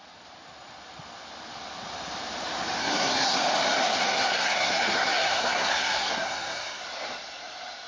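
An NS class 1700 electric locomotive hauling double-deck passenger coaches passes by at speed. The sound builds to its loudest about three seconds in, then fades as the train moves away, with a run of wheel knocks on the rails under the steady rumble.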